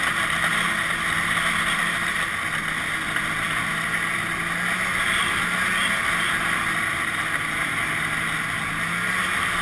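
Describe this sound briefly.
Arctic Cat Snopro snowmobile's two-stroke engine running at a steady speed.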